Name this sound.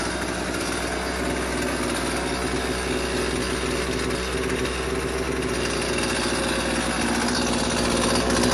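string trimmer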